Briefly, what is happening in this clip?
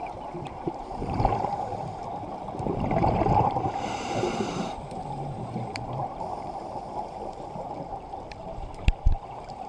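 Underwater sound heard through a camera housing: a steady hiss.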